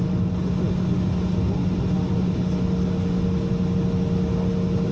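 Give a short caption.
Cabin noise of an Embraer 175 rolling along the runway and taxiway after touchdown: the General Electric CF34-8E turbofans run with a steady hum over the rumble of the wheels on the pavement.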